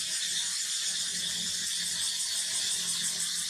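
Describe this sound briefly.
Steady, high, fast-pulsing drone of insects, unbroken throughout.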